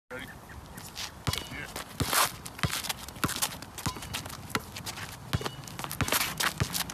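Basketball dribbled on an asphalt court: sharp bounces at an uneven pace, about one to two a second, some louder than others.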